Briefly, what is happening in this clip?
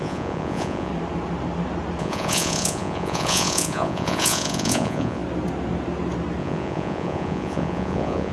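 A hand tool working on a motorcycle engine's side cover.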